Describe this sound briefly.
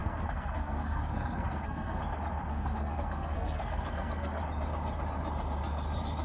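Shantui crawler bulldozer working: its diesel engine running steadily under load, with scattered short squeaks from its steel tracks.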